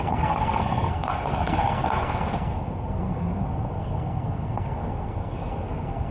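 A run of sharp clicks and rattles over a rustling hiss for about the first two and a half seconds, the loudest click about two seconds in. After that only a faint steady background remains, with one more click near five seconds.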